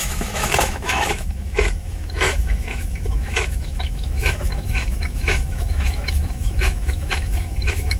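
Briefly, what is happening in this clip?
Close-up biting and chewing of a crispy egg roll.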